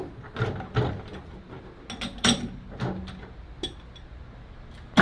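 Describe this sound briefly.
Scattered clicks and knocks as a clear plastic disc is handled and fitted at a metal lathe.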